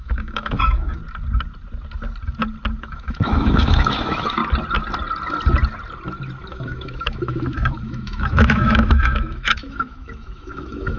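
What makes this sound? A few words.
underwater bubbles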